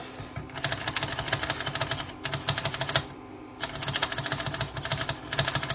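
The record/play slide switch of a NAD 6155 cassette deck being worked rapidly back and forth by its actuator rod, giving runs of quick clicks with a short pause about three seconds in, to clean the switch contacts.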